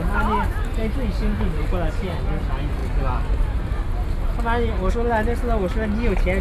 walking in the park, Binaural recording, Zoom H6+ Soundman OKM II
Shanghai, China, 23 November, 16:45